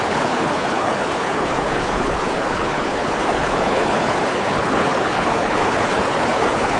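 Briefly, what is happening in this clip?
Fast mountain stream rushing over rocks.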